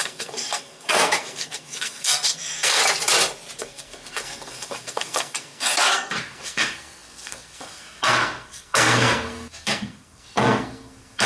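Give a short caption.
Sheet-metal work: a bench lever shear snipping through sheet metal in a run of sharp separate clicks.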